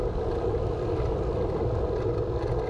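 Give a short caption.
Steady rumble of a road bike rolling along asphalt, picked up through a handlebar-mounted camera: tyre and road vibration.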